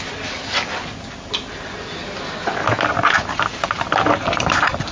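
Small handling and eating noises at a table: a few faint clicks, then from about halfway a quick run of crinkles, taps and clicks as paper food wrappers and things on the table are handled.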